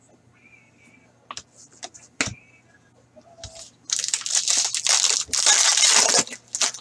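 Wrapper of an Artifacts hockey card pack being torn open and crinkled for about two seconds, the loudest sound here, after a few light clicks of cards being handled.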